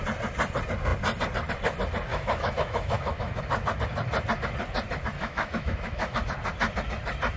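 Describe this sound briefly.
Steam-hauled train passing, a fast rhythmic beat of the locomotive working and the wheels running on the rails.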